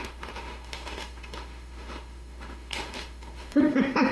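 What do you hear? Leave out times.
Nik Naks corn-puff crisps crunching as they are bitten and chewed: a run of small crackly crunches.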